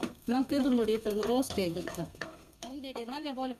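Wooden spatula stirring cashews and raisins frying in oil in a nonstick pan: scraping and clicking strokes over a light sizzle, with a voice speaking at times.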